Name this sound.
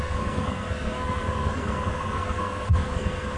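room hum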